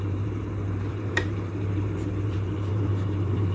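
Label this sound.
cat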